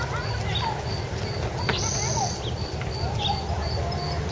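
Birds chirping in short rising and falling calls over a high chirp repeating evenly about three times a second, with a low background rumble. A brief high buzz comes about two seconds in.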